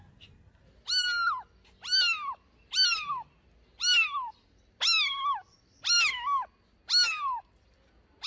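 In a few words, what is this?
cat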